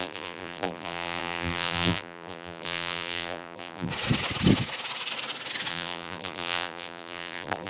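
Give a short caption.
100-grit sandpaper rubbed by hand along the edges of wooden whirligig parts in quick, irregular strokes, taking the sharp edges off.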